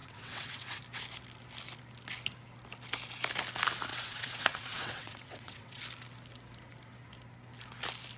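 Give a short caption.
Hands handling a padded kraft bubble mailer: paper crinkling and rustling.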